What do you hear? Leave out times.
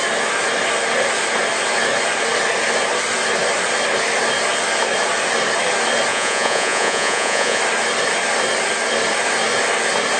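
Hair dryer running steadily, a constant rush of air with a faint steady hum.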